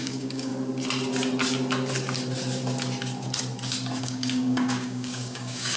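A sheet of paper being folded and its creases pressed flat by hand: a run of crisp rustles and crinkles. A steady low hum runs underneath.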